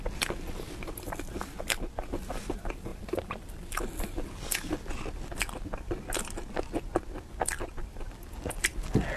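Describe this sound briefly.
Close-miked chewing and biting of a chocolate hazelnut crepe cake, with many small crunches and crackles from the hazelnuts and chocolate, a few louder crunches among them.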